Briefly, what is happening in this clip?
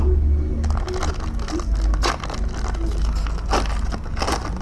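Foil wrapper of a Pokémon booster pack crinkling and tearing as it is handled and opened.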